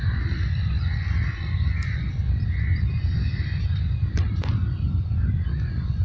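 Open-air rural ambience: a steady low rumble with birds calling faintly over it, and two sharp clicks about four seconds in.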